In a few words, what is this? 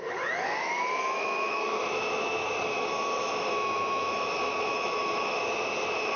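belt sander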